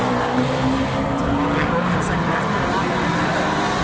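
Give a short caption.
Several oval race car engines running together as a pack laps the track, their pitch rising and falling over and over as the cars accelerate down the straights and ease for the bends.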